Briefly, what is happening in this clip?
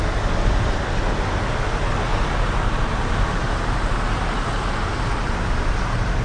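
Steady road noise of a car driving on snowy city streets: a low engine and tyre rumble with the sound of other traffic, swelling and fading gently now and then.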